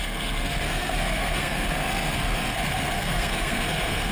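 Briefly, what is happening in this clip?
Motorcycle riding steadily, its engine and wind noise picked up by a camera mounted behind the windscreen.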